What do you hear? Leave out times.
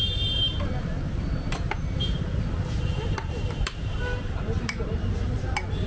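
Busy street background with a steady low traffic rumble and indistinct voices. Over it, scattered sharp metallic clicks and clinks come from a street-food vendor's steel cup against the steel serving tray.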